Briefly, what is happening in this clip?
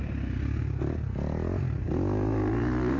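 A 2021 KTM 250 SX-F motocross bike's single-cylinder four-stroke engine, heard from on board, revving up and backing off again and again as it is ridden hard around a dirt track. The pitch climbs with each throttle opening and drops off as the rider shuts off into corners.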